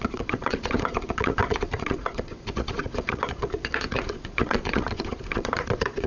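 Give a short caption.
Typing on a Hansung TFG ART mechanical keyboard fitted with Gateron Aliaz 60g switches and SA Oblivion keycaps: a steady, fast run of keystroke clacks.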